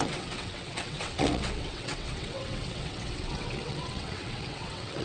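Wire spider skimmer clinking against a kadhai as fried vadas are lifted out of hot oil, with a few sharp taps in the first two seconds and the loudest about one and a half seconds in. Oil drips and trickles off the skimmer, over a faint hiss from the oil.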